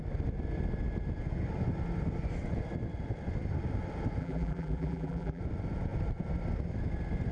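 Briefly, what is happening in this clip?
Motorcycle engine running at road speed, heard from the moving bike under a heavy rush of wind on the microphone. The engine's note holds steady and shifts in pitch now and then.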